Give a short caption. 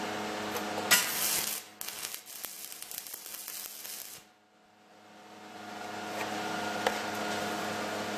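Steady electrical hum from the ESAB 215ic stick welder setup.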